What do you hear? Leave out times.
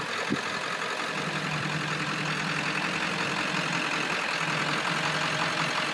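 Ford 7.3-litre Powerstroke turbo-diesel V8 idling steadily.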